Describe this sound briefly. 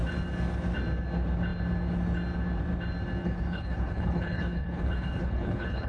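NJ Transit MultiLevel double-deck passenger coaches running past on the adjacent track: a loud, steady rolling rumble with a steady high-pitched whine over it.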